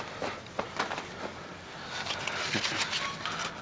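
Light handling sounds as cash is pulled from a jacket and sorted by hand: soft rustling of clothing and paper money with a few sharp little clicks, thickening past the middle.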